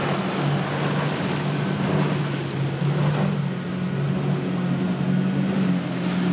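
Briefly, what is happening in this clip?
Outboard-powered boats running at speed through choppy inlet water: a steady engine drone under wind buffeting the microphone and the rush of wake and waves.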